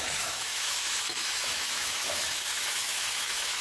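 Ground beef, toasted vermicelli, tomatoes and potatoes sizzling in a pot on the stove with a steady hiss, while a wooden spoon stirs through them, scraping a few times in the first second or so.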